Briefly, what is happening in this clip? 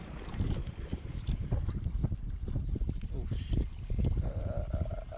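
Strong wind buffeting the microphone in gusts.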